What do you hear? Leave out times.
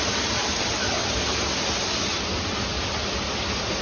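Rushing water: the steady, even roar of a waterfall and its stream.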